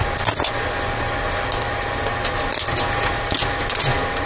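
Hands handling and picking at a small cardboard box, with a hand tool touching it near the end: a few scattered light clicks and scrapes, roughly one every second.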